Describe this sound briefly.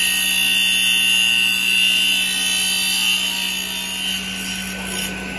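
A CNC machine's circular saw blade cutting lengthwise through a thick Japanese cedar slab: a high sawing whine over a steady motor hum.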